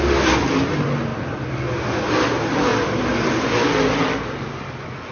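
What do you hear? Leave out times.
Supermodified race cars running laps on a short oval, their engines growing loud as the field passes and fading between passes, several times over.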